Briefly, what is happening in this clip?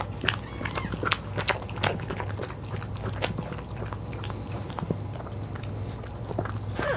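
Cairn Terrier mother licking and chewing at a newborn puppy and its birth sac, making many short wet clicks and slurps.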